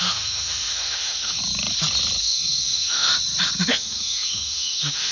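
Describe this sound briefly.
Jaguar growling low and continuously, with a few sharp clicks and rustles scattered through it.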